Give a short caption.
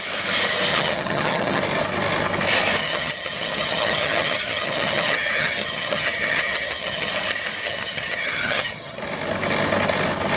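Small bench belt linisher running.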